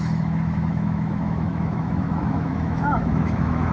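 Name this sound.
car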